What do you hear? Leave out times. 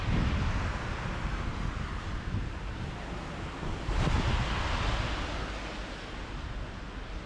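Strong gusty wind buffeting the microphone, a deep rumble under a rushing hiss.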